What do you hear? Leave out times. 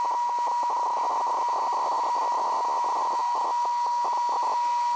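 Smithy CB-1220XL metal lathe running a power-feed cut, heard as a steady high-pitched whine with hiss.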